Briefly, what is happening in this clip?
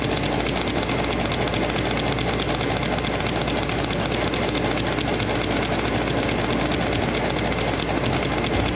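MBO T49 buckle paper folder running at full speed on a letter fold: a loud, steady, even machine noise of its motors, rollers and belts with sheets streaming through.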